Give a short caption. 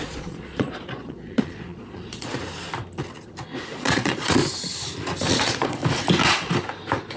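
Cardboard shipping box being opened and its packaging handled by hand: irregular bursts of rustling, scraping and clacking.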